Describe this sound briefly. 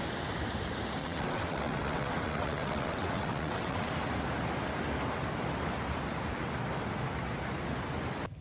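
Water rushing steadily down a small waterfall on a stream, a dense even noise close to the microphone.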